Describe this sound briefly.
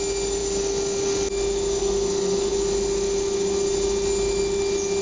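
Cabinet-making CNC router running: a steady whining tone over the rush of its dust extraction.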